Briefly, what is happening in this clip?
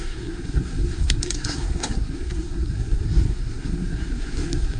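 Mountain bike rolling over a dirt road: a steady, uneven low rumble of the tyres and wind on the microphone.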